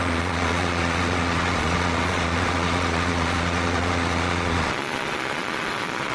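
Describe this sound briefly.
Steady drone of jet aircraft engines, with many held tones over a noisy rush.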